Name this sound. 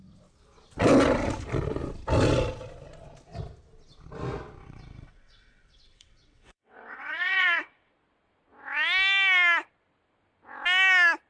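tiger, cat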